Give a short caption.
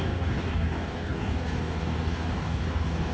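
Caterpillar hydraulic excavator's diesel engine running steadily while the machine works its boom and arm, with a few short metallic knocks.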